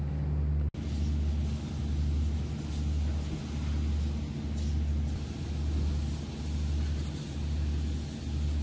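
Car-wash pressure washer running: the hiss of the water jet over a low pump-motor drone that throbs roughly once a second. The sound drops out for an instant about half a second in.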